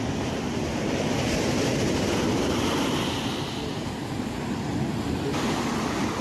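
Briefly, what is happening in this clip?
Sea surf breaking on a sandy beach.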